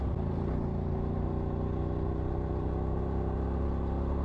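Hyosung GT-R sport bike's V-twin engine running at a steady cruise, its pitch holding even, heard from the rider's seat.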